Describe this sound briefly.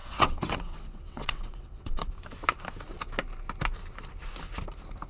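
Paper envelope and a small plastic sleeve being handled, crinkling and rustling, with scattered sharp clicks and taps as a poker chip is taken out and turned over in the hands.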